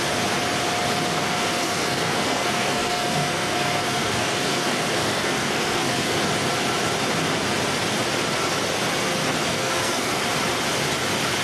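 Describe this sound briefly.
Steady, even machinery noise of a factory box-palletizing line, like a continuous rush of air, with a faint steady tone through most of it and no distinct strokes or clunks.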